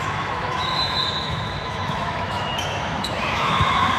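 Echoing din of a large indoor sports hall during a volleyball rally: sneakers squeaking on the court, scattered knocks of the ball being played, and voices of players and spectators, swelling about three seconds in.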